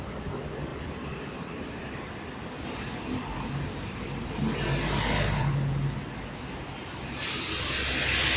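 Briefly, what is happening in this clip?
Road traffic on a busy city avenue: engines and tyres of passing cars and buses.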